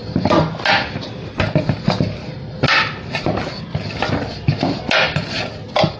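Dough for lauki (bottle-gourd) paratha being mixed and kneaded by hand in a bowl: irregular soft squelches with short knocks against the bowl.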